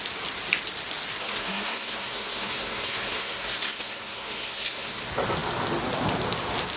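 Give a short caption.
Steady rain falling close to the microphone, with many small drop hits.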